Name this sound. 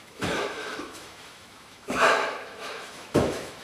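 body impacts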